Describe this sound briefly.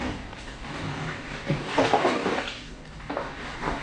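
Ice cubes tumbling out of a plastic bag and clattering into a large clear plastic container, with the bag crinkling. The clatter comes in several bursts.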